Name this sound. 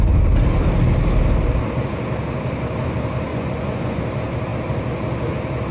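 engine, static effect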